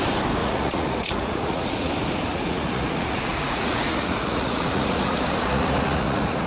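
Sea waves washing on a pebble shore, a steady rushing noise mixed with wind on the microphone, with a sharp click or two a little over a second in.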